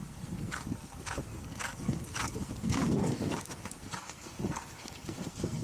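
Hoofbeats of a Holsteiner gelding cantering on a lunge line over dry, dusty dirt, in a regular rhythm of about two strikes a second. A louder low rush comes about halfway through.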